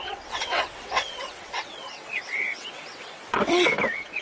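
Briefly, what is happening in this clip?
Birds chirping with short, repeated calls throughout.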